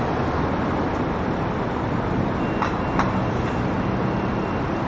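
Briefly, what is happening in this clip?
Steady road-traffic and construction-site ambience with heavy vehicles running.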